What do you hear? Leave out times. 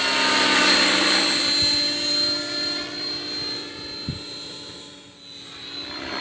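Outrage Fusion 50 electric RC helicopter flying passes overhead, its main rotor governed at about 1,950 rpm, driven by a Scorpion 4025-630kv motor.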